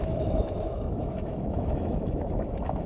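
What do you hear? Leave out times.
Wind buffeting the microphone over water lapping against a kayak.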